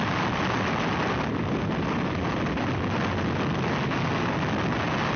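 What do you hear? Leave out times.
Freefall wind: air rushing hard over the camera's microphone as it falls alongside a tandem skydiving pair under their drogue, a loud, steady rush of noise.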